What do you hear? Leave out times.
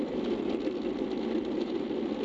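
Rushing wind on a helmet-mounted camera and urethane wheels rolling on asphalt as a classic luge board gains speed down a hill.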